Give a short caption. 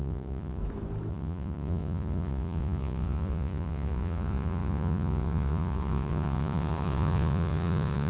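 Street traffic.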